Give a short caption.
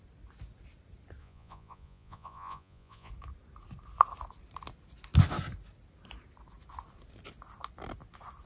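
Hands handling a soft silicone earbud case cover and a white plastic AirPods-style charging case: scattered quiet rubbing, clicks and taps, with a few sharper knocks.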